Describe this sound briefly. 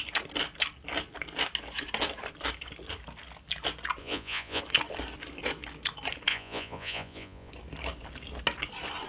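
Close-miked eating sounds: chewing and crunching of yellow pickled radish (danmuji) with spicy stir-fried jjamppong noodles and rice, thick with wet mouth clicks.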